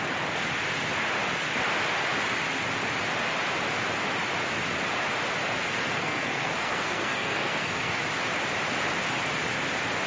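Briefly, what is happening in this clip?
Plastic pallet grinding machine (granulator) running steadily and grinding plastic pallet pieces into granules: a loud, even noise without breaks.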